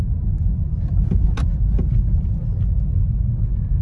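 Low, steady rumble of a car driving along a rural road, heard from inside the cabin. A few sharp clicks come around one and a half seconds in.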